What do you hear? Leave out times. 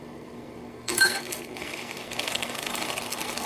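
Plastic bag of shredded mozzarella rustling as it is shaken over a lasagna in a glass baking dish, in two spells, with one sharp ringing clink between them, the loudest sound.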